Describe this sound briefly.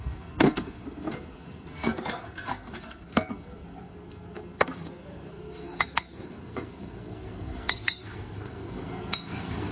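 Stainless steel pots, lids, plates and a ladle clinking and knocking again and again as food is served at a street dosa cart. Passing traffic rumbles underneath, swelling and fading a few times.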